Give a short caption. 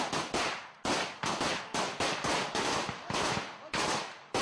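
Small-arms gunfire in combat: irregular single shots and short bursts from automatic weapons.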